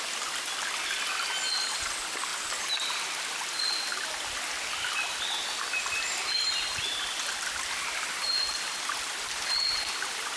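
Forest ambience: a stream running steadily, with birds calling in short whistled notes again and again over it.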